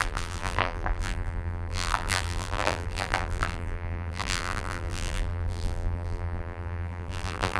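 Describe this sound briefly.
Pages of a graphic novel turned by hand.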